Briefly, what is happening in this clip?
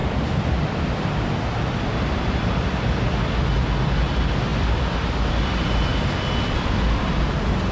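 Steady rush of river rapids flowing over rocks, heard from a bridge above.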